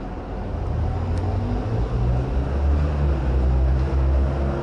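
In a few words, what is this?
vehicle engine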